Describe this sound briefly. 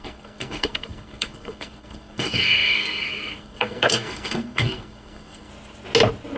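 Light metallic clinks and knocks from hands handling a lathe's three-jaw chuck and tool post.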